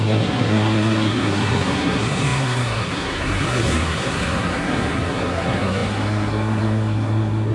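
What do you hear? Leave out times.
Engine of a REO 6x6 army crane truck running as the truck drives over sand, a steady drone that shifts in pitch with engine speed.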